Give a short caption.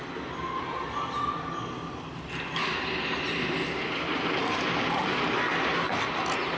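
Steel ladle scooping rasam in a clay pot and pouring it back, heard as long swells of splashing, running liquid with a few sharp knocks of the ladle against the pot.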